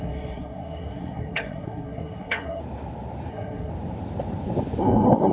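Wind buffeting the microphone, a steady low rumble with a stronger gust near the end. Two light, sharp clicks sound about a second apart in the middle.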